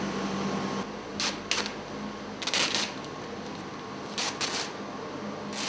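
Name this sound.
plexiglass sheet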